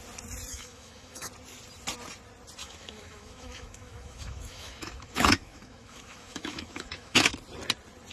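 Honeybees buzzing as they fly around the hives, a faint steady hum, with two sharp knocks about five and a half seconds in and again two seconds later.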